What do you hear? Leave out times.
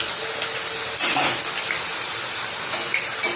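Maida puri deep-frying in hot oil, a steady low sizzle with small crackles.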